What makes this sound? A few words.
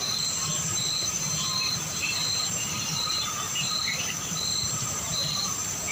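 insects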